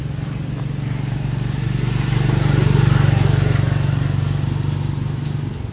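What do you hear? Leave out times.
A motor vehicle passing by.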